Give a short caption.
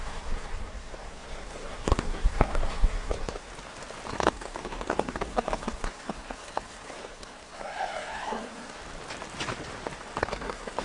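Steady rain falling, with many sharp ticks of single drops striking close by.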